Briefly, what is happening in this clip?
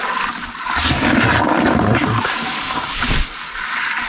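Rustling and wind buffeting the microphone, in swells, while raw corn kernels are handled in a plastic bowl and tossed in as groundbait.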